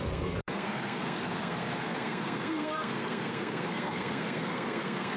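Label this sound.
floodwater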